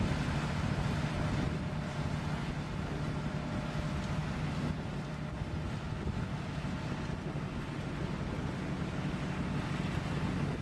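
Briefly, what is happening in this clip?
Steady drone of a Superior 48-inch Razertail truck unloader and its conveyors running.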